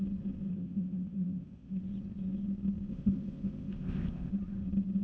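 Hexacopter's electric motors and propellers humming steadily at an even pitch.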